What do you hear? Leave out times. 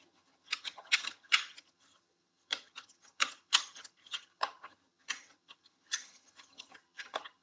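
Irregular sharp clicks, small cracks and scraping of plastic as a laptop display panel is pried out of a display casing held by epoxy adhesive.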